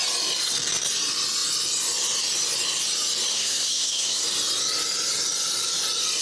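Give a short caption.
Gas torch flame hissing steadily while heating a flat belt pulley hub, to expand it so the old shaft will press out.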